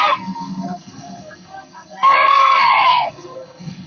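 A group of high-pitched young voices shouting a cheer together: a brief shout right at the start and a longer one of about a second, about two seconds in, each rising and then falling in pitch.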